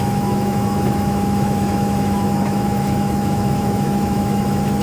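Steady cabin noise inside a Boeing 737-900ER: rushing air with a low hum and a steady higher whine.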